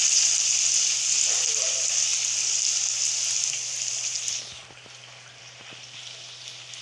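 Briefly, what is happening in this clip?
Pakwan (a maida dough disc) deep-frying in hot oil in a kadhai.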